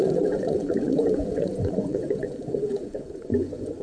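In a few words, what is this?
scuba regulator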